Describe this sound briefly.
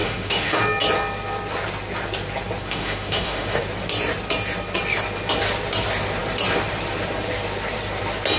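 Metal spatula scraping and clinking irregularly against a steel kadai as spiced onion-tomato masala is stirred and fried down, over a faint sizzle and a low steady hum.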